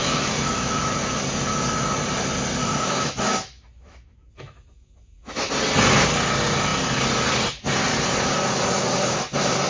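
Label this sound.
impact wrench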